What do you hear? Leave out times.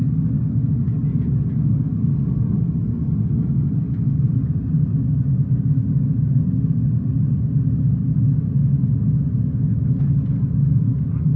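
Steady low rumble of the Airbus A320 flight simulator's cockpit sound: simulated engine and airflow noise of the jet in flight.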